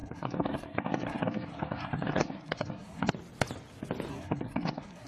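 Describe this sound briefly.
Aerial firework shells bursting, a steady run of irregular bangs and booms, some coming in quick clusters.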